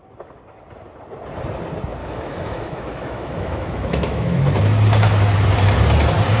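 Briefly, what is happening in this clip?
A JR Shikoku 2700 series diesel multiple unit passes.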